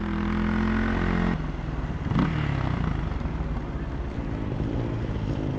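Motorcycle engine running with a steady note, which about one and a half seconds in breaks into a rougher, uneven sound.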